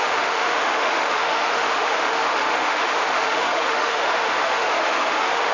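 Steady rushing engine and airflow noise inside a Su-27 fighter's cockpit in flight, even throughout with no changes.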